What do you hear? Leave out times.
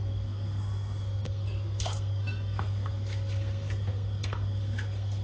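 Light, irregular taps and clicks of raw potato wedges being picked off a wooden cutting board and dropped into a glass bowl of water, over a steady low hum.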